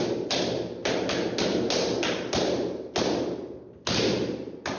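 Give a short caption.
Latex balloons being burst one after another by strikes of a sword.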